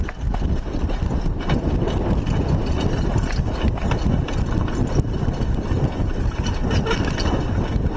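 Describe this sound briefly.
Bicycle riding over a rough dirt track, recorded by a chest-mounted GoPro: a steady loud rumble of wind on the microphone and tyres on dirt, with scattered clicks and rattles from the bike.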